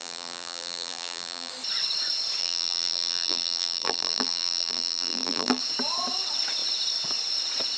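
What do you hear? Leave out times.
Crickets and other insects chirping in a steady, high-pitched chorus.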